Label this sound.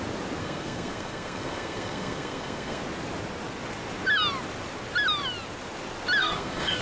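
ocean waves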